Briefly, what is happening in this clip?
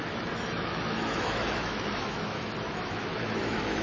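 Street traffic: motor vehicles passing by.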